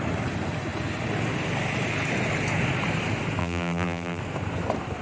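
Outdoor road noise: a steady low rumble of traffic with wind buffeting the microphone, swelling and fading again about one and a half to two and a half seconds in.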